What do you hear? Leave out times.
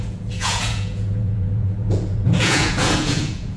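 Steady low electrical hum, with about five short rushes of noise on top of it.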